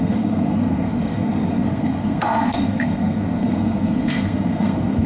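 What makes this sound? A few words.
cookware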